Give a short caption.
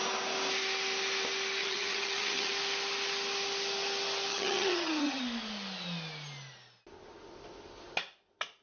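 Stomer wet/dry shop vacuum: a few knocks of its tubes being handled.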